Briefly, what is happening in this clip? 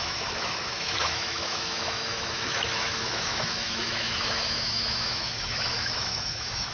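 Electric motor and propeller of a home-built radio-controlled boat running on the water, its whine stepping up and down in pitch several times as the throttle changes. Short splashes of water come in between.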